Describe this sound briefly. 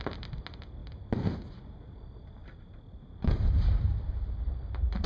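Aerial firework shells bursting one after another.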